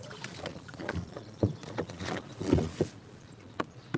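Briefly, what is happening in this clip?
A hooked smallmouth bass thrashing and splashing at the water's surface in several bursts.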